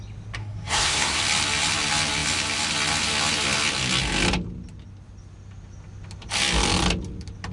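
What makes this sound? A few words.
power tool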